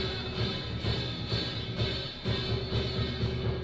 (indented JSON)
{
  "title": "大仁街, Tamsui District - Traditional temple festival parade",
  "date": "2015-05-08 12:16:00",
  "description": "Traditional temple festival parade",
  "latitude": "25.18",
  "longitude": "121.44",
  "altitude": "45",
  "timezone": "Asia/Taipei"
}